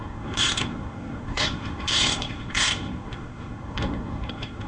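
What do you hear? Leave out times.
Hand socket ratchet clicking in irregular runs as 10 mm crankcase bolts are loosened on a motorcycle engine, with a few louder sharp metal knocks among the clicks.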